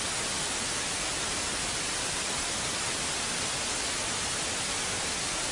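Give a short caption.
Analog television static: a loud, steady hiss of white noise, brighter in the treble, with no change throughout.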